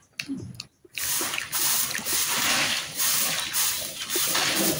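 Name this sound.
chewing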